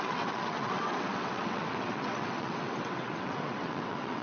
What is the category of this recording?
Soundscapes > Urban